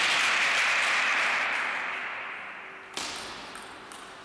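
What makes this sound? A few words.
table tennis ball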